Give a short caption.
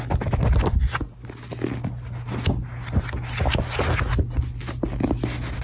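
Paperback book handled close to the microphone: pages rustling and flexing, fingers tapping and scratching on the paper and cover.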